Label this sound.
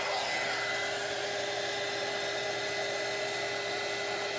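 heat gun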